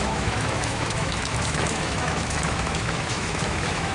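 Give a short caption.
Steady rain falling on pavement and street: an even hiss with a low rumble underneath.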